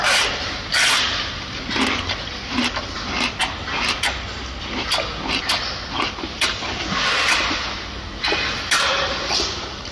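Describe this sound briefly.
Gorilla biting into and chewing a red bell pepper: irregular wet crunches and mouth smacks.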